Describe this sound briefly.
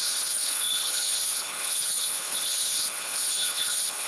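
Electric angle grinder running steadily with a constant motor whine while its disc grinds a forged steel axe head, the harsh grinding hiss swelling and easing in short repeated passes as the disc is pressed on and eased off.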